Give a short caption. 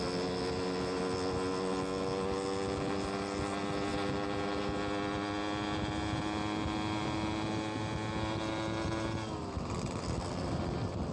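Yamaha RX-King two-stroke motorcycle engine under way.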